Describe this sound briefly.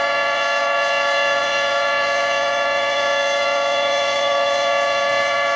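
Federal Signal 3T22 three-tone outdoor warning siren sounding its steady Alert signal: a loud, sustained chord held at full pitch without rising or falling.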